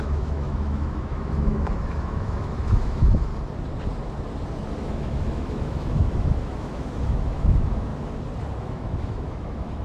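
Wind buffeting the microphone: a steady low rumble with a few stronger gusts, about three seconds in, around six seconds and again near eight seconds.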